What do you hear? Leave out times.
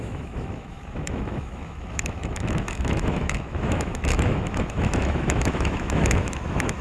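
Wind buffeting the microphone of a bike-mounted camera, with a deep rumble and road noise from a moving bicycle and many small clicks and rattles over the road surface.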